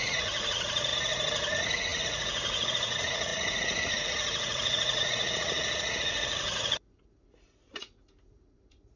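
Food processor motor running at speed as it mixes a stiff vital-wheat-gluten seitan dough, a steady whirring whine whose pitch wavers slightly. It cuts off abruptly about six and a half seconds in, followed by a single knock about a second later.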